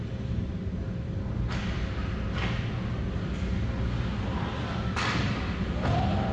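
Hockey play in a rink: a handful of sharp cracks and knocks from sticks, puck and boards, each trailing off in an echo, the loudest about five seconds in, over a steady low hum.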